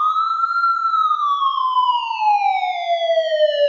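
A faint siren wailing: its pitch rises to a peak about a second in, then falls slowly until near the end.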